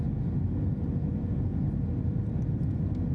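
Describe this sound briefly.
Steady cabin noise inside an Airbus A319-114 descending on approach: the deep, even rush of airflow and the CFM56 engines.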